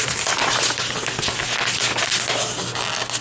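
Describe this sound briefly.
Paper pages of a sticker album being turned by hand, rustling.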